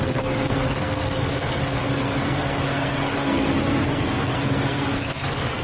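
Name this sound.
keys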